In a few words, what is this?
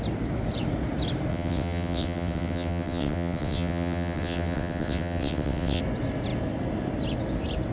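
bird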